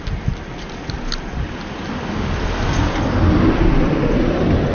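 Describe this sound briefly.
Riding noise of a bicycle picked up by an action camera mounted on it.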